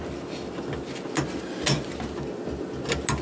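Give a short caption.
Metal hand tool clinking and knocking against the water supply pipe and shutoff valve under a sink: scattered sharp clanks.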